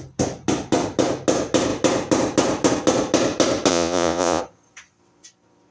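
A hammer striking wood overhead in a quick, even run of about seventeen blows, some four a second, then stopping, with a couple of light clicks after.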